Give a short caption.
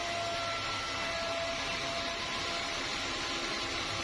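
Sawmill band saw blade cutting lengthwise through a teak log: a steady, unbroken hiss of blade in wood with the machine's running noise and faint whining tones that waver slightly in pitch.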